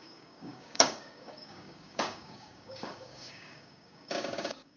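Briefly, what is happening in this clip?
Crickets trilling steadily, with a few sharp clicks.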